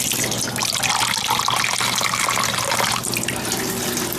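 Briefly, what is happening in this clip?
Water running from a spring-water tap and splashing into a stainless-steel trough, with a few sharp knocks.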